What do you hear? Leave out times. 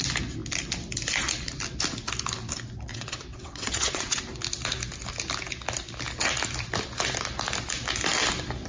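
Foil wrapper of a Pokémon trading-card booster pack crinkling and tearing as fingers peel it open, an irregular run of crackles.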